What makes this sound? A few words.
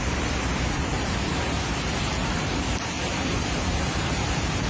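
floodwater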